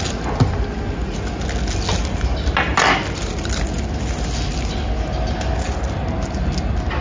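Light clinks of dishes or utensils: a faint tap about half a second in and a sharper double clink about two and a half seconds in, over a low steady hum.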